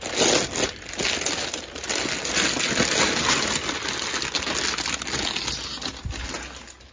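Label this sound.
plastic bag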